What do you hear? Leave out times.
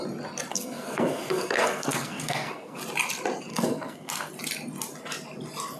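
Dishes and utensils clinking and tapping as food is handled on plates during a meal.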